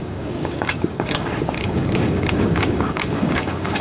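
Trigger spray bottle of room fragrance pumped in quick, short squirts: about a dozen faint, sharp hisses, roughly three a second.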